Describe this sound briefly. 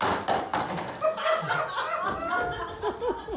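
A quick run of knocks, like hurried footsteps on a stage floor.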